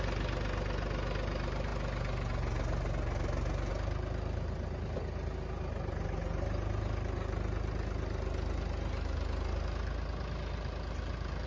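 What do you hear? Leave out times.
Mahindra tractor's diesel engine running steadily while it works a front loader.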